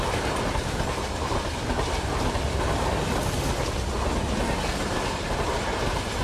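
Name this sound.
diesel locomotive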